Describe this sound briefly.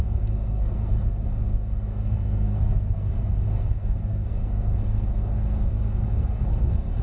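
Car driving along a rough unpaved road, heard from inside the cabin: a steady low rumble of engine and tyres, with a few brief knocks from bumps.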